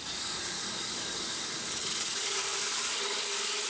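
Cordless drill driving a hole saw through a fiberglass enclosure lid: a steady motor whine with the grinding of the saw teeth, getting louder about two seconds in as the saw cuts in.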